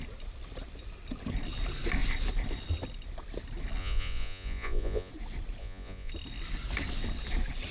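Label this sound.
waves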